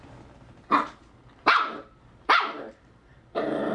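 Wheaten terrier puppy giving three short, sharp, high barks about a second apart at an empty plastic water bottle, then a longer, rougher sound near the end.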